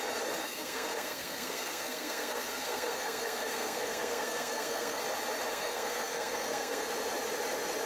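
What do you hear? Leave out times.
Power drill running steadily with a small hole-saw bit grinding through a hard white dish, a continuous whirring and grinding.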